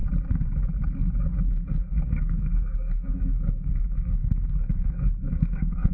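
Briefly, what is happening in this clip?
Small trail-motorbike engine running at a steady pitch as the bike rides a bumpy dirt singletrack, with a constant rumble and frequent small knocks and rattles from the bumps.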